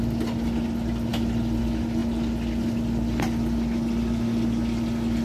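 Food cooking in a frying pan on a stove: a steady low hum with hiss, and a few light clicks as a spatula stirs the pan.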